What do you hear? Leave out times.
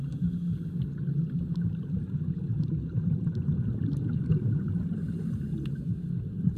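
Muffled underwater sound in a swimming pool, heard through a submerged camera: a steady low rumble with faint scattered clicks.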